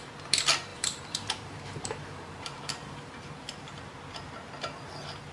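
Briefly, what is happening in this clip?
Ratcheting wrench clicking as it turns a thread tap, held in a square-drive socket, through rusty threads in a cast iron hub.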